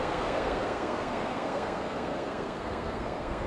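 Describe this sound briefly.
River water rushing steadily over a shallow, stony bed around a wading angler.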